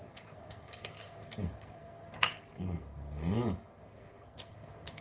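Close-up eating sounds of snow crab legs being sucked and chewed: scattered sharp mouth smacks and shell clicks, with a short hummed "mmm" that rises and falls in pitch about three seconds in.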